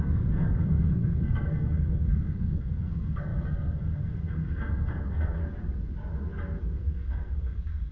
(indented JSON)
{
  "title": "Stuciai, Lithuania, iron wire gates",
  "date": "2017-05-06 14:30:00",
  "description": "contact microphones on abandoned building iron wire gates",
  "latitude": "55.45",
  "longitude": "25.87",
  "altitude": "179",
  "timezone": "Europe/Vilnius"
}